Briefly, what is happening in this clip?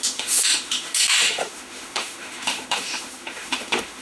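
Chalk writing on a blackboard: irregular sharp taps.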